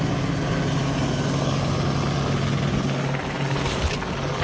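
Helicopter flying low overhead: a steady rotor and engine drone over rushing wind from its downwash, which blasts dust across the ground. The drone drops away about three and a half seconds in.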